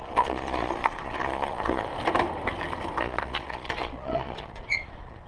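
Irregular sharp clicks and knocks over a faint noisy background, like small mechanical parts being handled or rattled.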